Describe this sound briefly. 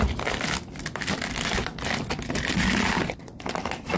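Plastic food packaging crinkling and rustling as the plastic bag of a frozen noodle meal kit is handled and its plastic-wrapped tray is pulled out.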